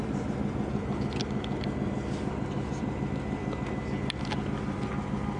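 Car engine idling steadily, with a couple of faint clicks.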